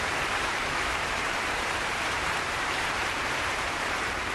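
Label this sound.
audience applause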